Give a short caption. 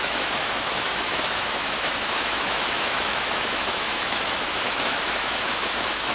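Heavy rain falling steadily.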